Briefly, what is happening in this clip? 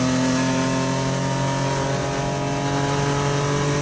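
V6 race car engine heard from inside the cockpit, pulling hard through the gears.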